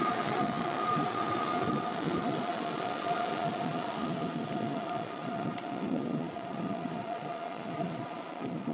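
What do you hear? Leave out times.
A DB electric locomotive-hauled regional train moving past along the platform: steady rolling rumble with an electric whine of several steady tones.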